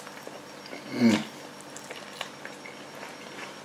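A man's short vocal sound of enjoyment while eating, a falling 'mmm' about a second in, with faint small clicks before and after it.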